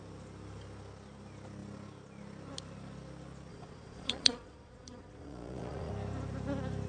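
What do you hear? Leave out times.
Honeybees buzzing around open hives in a steady, wavering hum.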